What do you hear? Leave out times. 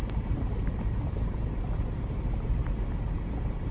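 Steady low underwater rumble, a deep even wash of noise with faint scattered ticks.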